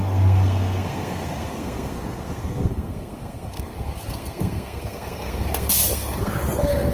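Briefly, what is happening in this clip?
A diesel city bus accelerating.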